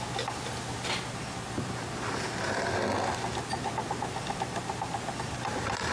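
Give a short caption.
A drinking glass of water being handled and slid across a plastic-covered tabletop: a few knocks and scrapes.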